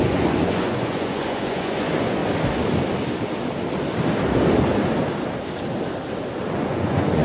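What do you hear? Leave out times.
Wind gusting across the microphone over surf breaking on a beach.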